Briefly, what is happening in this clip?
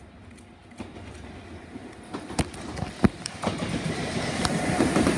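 Container freight train hauled by an electric locomotive approaching and passing.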